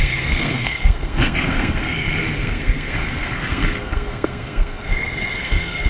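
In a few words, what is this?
fishing reel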